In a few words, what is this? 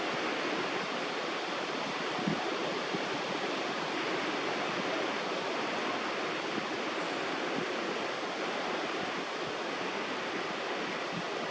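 ambient noise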